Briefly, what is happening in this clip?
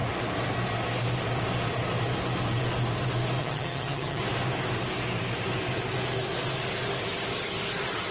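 Boeing 787-9 jet engines at takeoff power, heard from a distance as a steady rushing jet noise through the takeoff run and the climb-out.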